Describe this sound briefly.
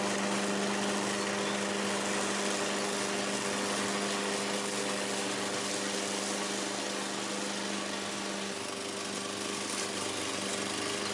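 Petrol engine of an MTD 53SPKV HW Advance self-propelled lawn mower running steadily after its repair, evenly and without misfires. It is sealed with homemade metal and paper gaskets, so there are no air leaks.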